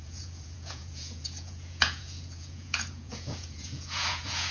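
Fingers packing loose shredded tobacco into the plastic chamber of a Gizeh Silver Tip Boy cigarette-filling machine: faint rustling and scratching with a few small clicks, the sharpest about two seconds in, over a low steady hum.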